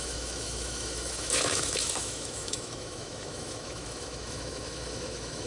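Pot of water at a rolling boil, bubbling steadily, with a splash about one and a half seconds in as sliced ginger and garlic cloves are tipped into it.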